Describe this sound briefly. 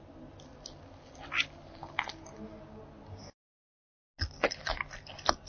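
Close-miked chewing of soft chocolate-glazed sponge cake: sticky, wet mouth clicks and smacks.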